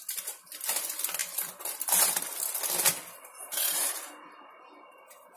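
Aluminium foil crinkling and rustling in loud bursts as it is peeled off a foil food tray; it dies down about four seconds in, with a couple of light clicks near the end.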